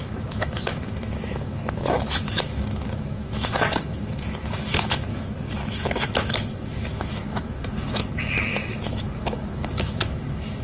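Pokémon trading cards being handled and flipped through by hand: faint scattered flicks and clicks as the cards slide against each other, the sharpest about three and a half and six seconds in, over a low steady room hum.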